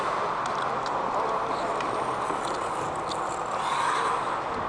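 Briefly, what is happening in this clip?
Indoor ice rink ambience picked up by a referee's helmet camera.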